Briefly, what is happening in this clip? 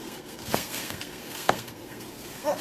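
Thin plastic grocery bag rustling and crinkling, with irregular sharp clicks and taps as small plastic chapstick tubes are dropped into it.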